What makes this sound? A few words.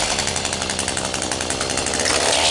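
string trimmer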